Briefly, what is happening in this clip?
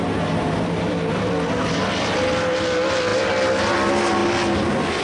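Several race car engines running at once: a loud, steady din of overlapping engine notes that drift up and down in pitch.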